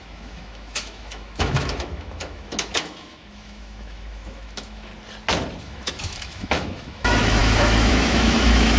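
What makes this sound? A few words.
vehicle engine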